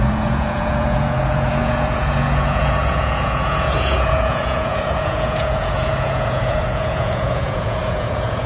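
Steady low drone of a distant engine, with a few held tones; its deepest part fades out about halfway through.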